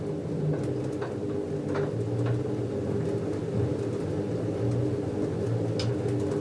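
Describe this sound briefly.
LG F10A8HDS5 front-loading washing machine's direct-drive motor turning the drum through a wash tumble of wet denim.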